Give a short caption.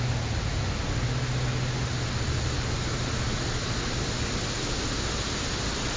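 Fire burning in a fire pit.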